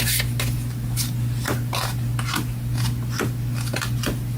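Tarot cards being handled and dealt from the deck onto a cloth-covered table: about a dozen faint, irregular flicks and taps of card on card and card on cloth, over a steady low hum.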